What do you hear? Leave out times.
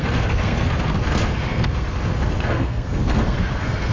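Mountain bike running down a rough trail: wind buffets the microphone over a steady rumble, with frequent rattles and knocks from the bike.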